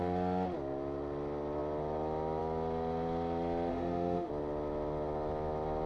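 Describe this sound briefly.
2022 Yamaha YZF-R125's 125 cc single-cylinder four-stroke engine running through a full Akrapovic exhaust system under way.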